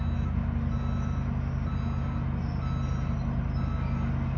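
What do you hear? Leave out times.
Diesel engine of a road roller running steadily.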